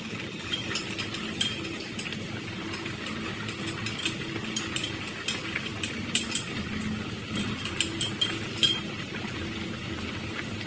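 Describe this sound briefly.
Pork bone and vegetable soup boiling in a metal pot.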